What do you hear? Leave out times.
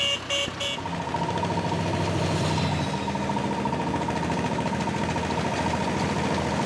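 Engines of vintage farm tractors running as they drive past one after another.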